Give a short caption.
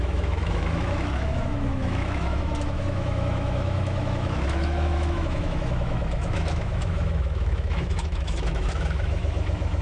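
UTB 445 tractor's diesel engine running steadily while the tractor drives, heard from inside its cab, with scattered short knocks and rattles.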